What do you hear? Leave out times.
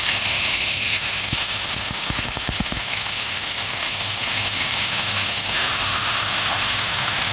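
Tulingan (bullet tuna) steaks and head frying in hot oil in a pan.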